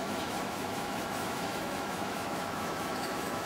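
Steady room noise with a faint steady hum and no distinct event.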